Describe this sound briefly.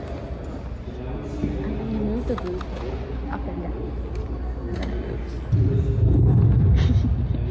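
Indistinct chatter of several people talking in the background.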